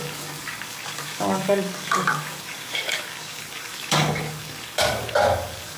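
Sliced brinjals frying in oil in a pan, a steady sizzle, with a few sharp clattering knocks, the loudest about four and five seconds in.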